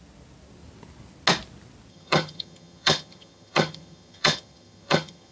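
Solenoid point motors on a model railway three-way point snapping over, six sharp clicks about two-thirds of a second apart as the point is thrown back and forth to test the motors' double-sided-tape mounting.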